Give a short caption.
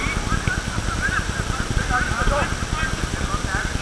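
Distant shouting of players calling to each other across a football pitch.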